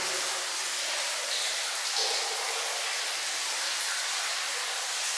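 Steady, even hiss of water running in a hammam's stone bath chamber.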